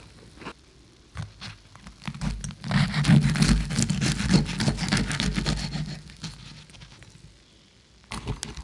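Fork pressing into and tearing a piece of crispy battered fried chicken, the crust crackling and crunching for a few seconds, loudest from about two and a half seconds in. A couple of light clicks come near the end.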